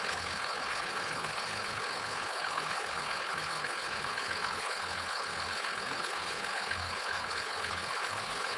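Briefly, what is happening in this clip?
Diesel engine of the forestry machines idling steadily.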